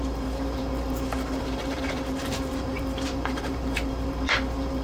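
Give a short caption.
Kitchen knife slicing raw chicken breast on a cutting board: light ticks and taps of the blade on the board.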